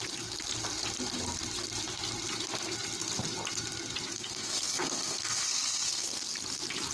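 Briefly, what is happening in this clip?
Battered shrimp and fish pieces deep-frying in a disc fryer of hot oil: a steady sizzle full of fine crackles.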